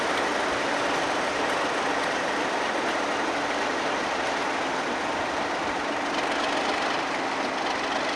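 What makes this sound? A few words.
train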